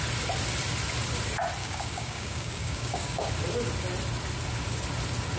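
Onions frying in hot oil in a non-stick frying pan sizzle as tomato purée is poured in. The hiss brightens as the purée lands, and a few light knocks come about one and a half and three seconds in.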